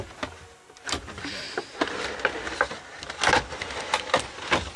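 A cardboard figure box and its packaging being handled: irregular rustles, clicks and knocks, the loudest a clatter about three and a half seconds in.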